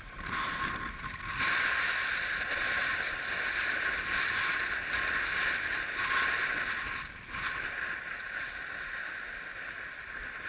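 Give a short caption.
Windsurf board planing through shallow surf.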